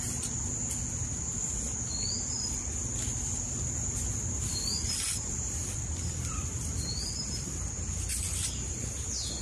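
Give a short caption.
Steady high-pitched drone of insects.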